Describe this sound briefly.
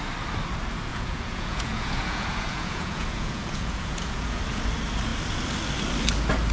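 Road traffic passing on a multi-lane road.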